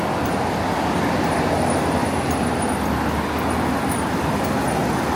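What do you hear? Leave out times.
Steady city street ambience of road traffic.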